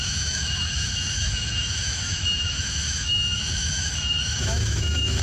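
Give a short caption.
Steady chorus of insects in a pine forest: several high droning tones.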